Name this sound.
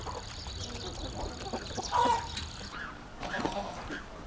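goat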